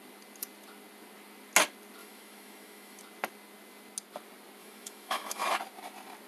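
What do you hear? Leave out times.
Metal kitchen tongs clicking and scraping against a pan while turning slices of puffball mushroom. The light ticks are scattered.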